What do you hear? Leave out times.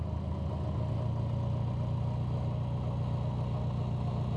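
Turbocharged Subaru Forester flat-four boxer engine idling.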